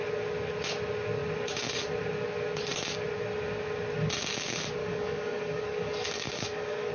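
Welder laying short tack welds to fill trim holes in sheet-metal body panels: about five brief bursts of arc crackle, each under a second long, with pauses between them, over a steady hum.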